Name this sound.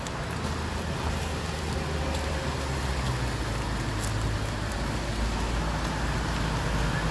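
traffic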